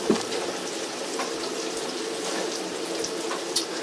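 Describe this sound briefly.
Bacon, chicken and mushrooms sizzling in a frying pan: a steady hiss with scattered small crackles and pops, over a faint low hum.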